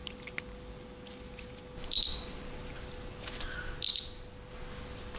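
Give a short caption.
Small frog calling.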